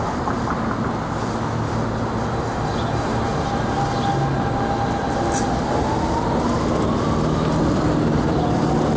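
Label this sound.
subway train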